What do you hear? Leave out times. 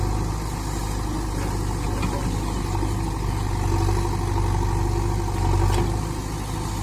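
JCB 3DX backhoe loader's diesel engine running steadily while the machine moves, its note swelling and easing.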